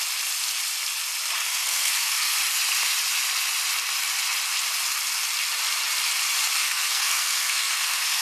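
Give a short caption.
Marinated chicken leg pieces deep-frying in hot oil in a shallow iron pan: a steady, loud sizzle with a couple of faint pops.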